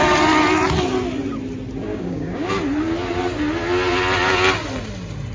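Autocross buggies' engines racing on a dirt track, each engine's pitch climbing and dropping several times through gear changes, with a long fall in pitch near the end. The engines fade as the cars pull away.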